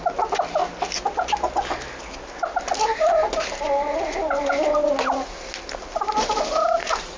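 Chicken clucking: a run of quick short clucks, then a longer wavering call in the middle, then more short clucks near the end.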